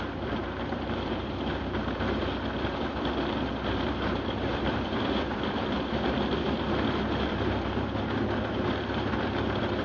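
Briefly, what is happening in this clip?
Steady road noise inside a Toyota pickup's cab cruising on a concrete highway: tyre roar and engine hum, continuous and unchanging.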